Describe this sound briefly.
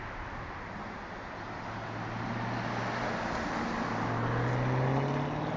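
Lamborghini Urus twin-turbo V8 engines accelerating in two passes.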